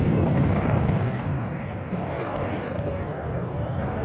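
Loud, low rumble of an F-22 Raptor's twin Pratt & Whitney F119 turbofan engines passing overhead in flight, peaking about a second in and slowly fading.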